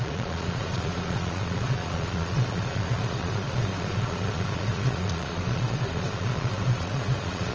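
A steady low hum under an even hiss, with a few faint light ticks.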